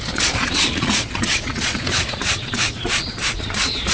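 Hand trigger spray bottle of vinegar being pumped over and over: short hissing squirts, about three a second.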